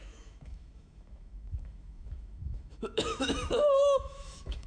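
A young man coughing and letting out a short, strained vocal cry about three seconds in, the voice holding one pitch briefly before it stops: a reaction to the burn of a very spicy chili.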